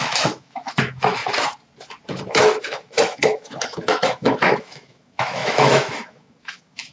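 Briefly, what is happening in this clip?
Box of 2019-20 Upper Deck SP Authentic hockey cards opened by hand and its card pack wrappers torn open and crinkled: a run of short, irregular rustles and rips.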